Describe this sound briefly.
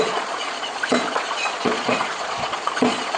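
Scattered light taps, plops and clinks from water and kitchenware (a whisk in a steel cooking pot, a plastic tub, a bucket) played as an improvised water percussion piece.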